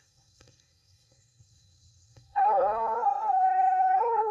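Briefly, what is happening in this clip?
Hunting hounds baying on a paca's scent trail.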